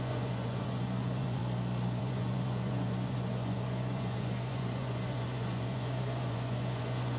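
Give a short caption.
Steady drone of a Bombardier Dash 8-100's turboprop engine and propeller in flight, heard from inside the cabin beside the propeller. The strong low hum stays even throughout.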